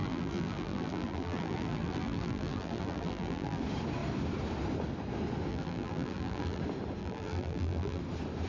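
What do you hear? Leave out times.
Covered hopper cars of a freight train rolling past close by: a steady rumble of steel wheels on rail with scattered clicks.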